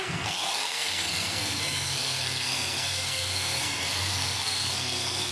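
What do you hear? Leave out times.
Handheld angle grinder with a sanding disc sanding wooden boards: a steady, rough grinding noise of the spinning disc on the wood.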